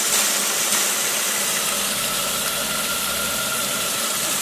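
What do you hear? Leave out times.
Water jetting from a hose into a small homemade hydro-power model and spinning its turbine: a steady rushing hiss of spray, with a faint steady whine running under it.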